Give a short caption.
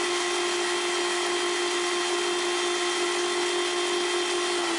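Countertop blender motor running at a steady whine while churning whipping cream into butter.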